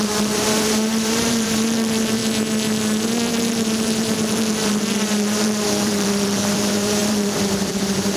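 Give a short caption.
DJI Flame Wheel F330 quadcopter's brushless motors and propellers whining in flight, picked up by the onboard camera.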